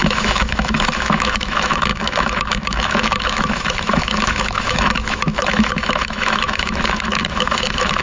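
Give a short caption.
A motor scooter riding at speed through heavy rain: a steady hiss of rain and road spray over a low rumble from the engine and the wind. Many small ticks, likely raindrops striking the camera, run through it.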